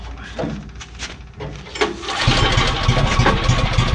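Portable generator's small engine starting about two and a half seconds in and running on with a rapid, uneven pulsing.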